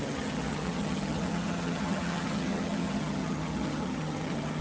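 Airboat engine and propeller running at high power: a loud drone that rises in pitch in the first half-second and then holds steady.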